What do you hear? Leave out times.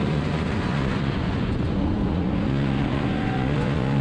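Dirt sportsman modified race car's engine running hard lap after lap, heard from inside the cockpit.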